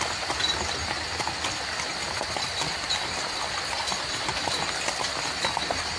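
Horse-drawn carriage on the move: hooves clip-clopping over a steady low rumble of rolling wheels, with scattered knocks, the sharpest about two seconds in.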